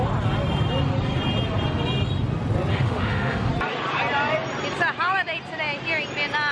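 Dense motorbike and scooter traffic running at a crowded intersection, a steady engine rumble with people's voices over it. A little past halfway the rumble drops away suddenly and nearby voices come to the fore.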